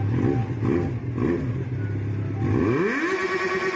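Motorcycle engine idling with three short throttle blips, then revved up hard about three seconds in and held at high revs.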